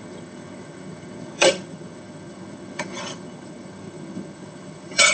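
Metal serving spoon clinking against the stainless steel inner pot of an Instant Pot twice, about three and a half seconds apart, with a faint scrape between, as cooked cabbage leaves are lifted out.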